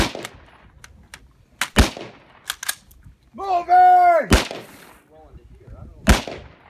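AR-15 rifle fired four times in single, unhurried shots a second or two apart, with a few fainter sharp cracks between them. Just before the third shot a man's voice gives a long shout.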